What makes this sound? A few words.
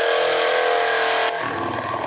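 orbital sander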